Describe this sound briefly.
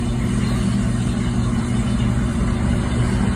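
A steady low mechanical hum with a faint hiss over it.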